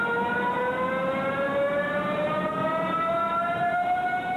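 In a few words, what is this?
electric train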